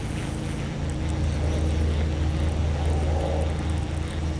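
Baitcasting reel being cranked steadily to retrieve a crankbait, heard as a low steady hum that grows louder about a second in.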